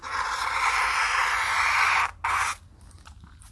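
Felt-tip marker scratching across paper on a clipboard in long strokes, with a short break about two seconds in.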